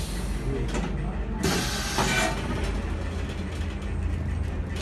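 Pneumatic hot-fix stone-setting press: a short burst of compressed-air hiss about two seconds in as the air cylinder drives the heated plate down onto the fabric, with the tail of another hiss right at the start, over a steady low hum.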